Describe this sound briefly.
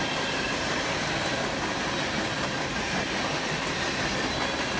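Coal hopper cars of a CSX freight train rolling past close by: a steady, loud rumble and clatter of steel wheels on rail, with thin wheel squeal riding over it.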